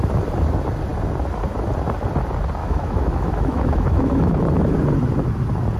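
A car driving: low rumbling road and engine noise with wind buffeting the microphone, swelling louder about four seconds in.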